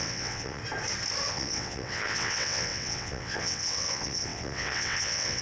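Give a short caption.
High-speed chicken wire (hexagonal wire mesh) making machine running.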